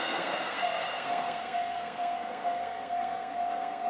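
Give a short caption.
Railway level-crossing bell ringing while a JR East E233-series electric train passes over the crossing, its wheels clattering on the rail.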